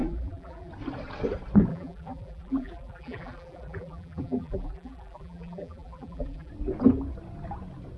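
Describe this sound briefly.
Water slapping and lapping against a small boat's hull as it rocks, with scattered knocks and creaks over a steady low hum.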